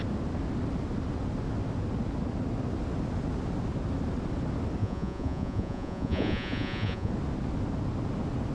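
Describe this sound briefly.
Steady drone of the Diamond DA62's twin turbo-diesel engines and propellers in cruise, heard from inside the cabin. Five short, higher-pitched hissy bursts come and go through it.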